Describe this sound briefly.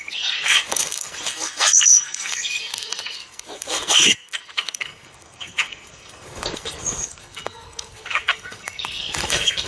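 Several common grackles calling at a seed feeder.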